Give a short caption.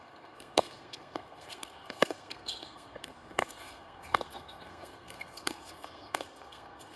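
Pickleball paddles striking a plastic pickleball in a long rally.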